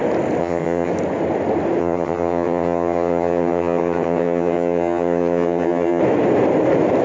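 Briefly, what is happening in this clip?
Steady road noise of a car driving on a wet, slushy street, tyres hissing through the slush, picked up by a camera mounted outside on the car.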